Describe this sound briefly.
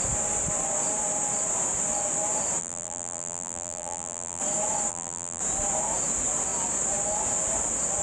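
Insects chirring in a steady, unbroken high-pitched chorus, with a lower two-note call repeating over and over beneath it.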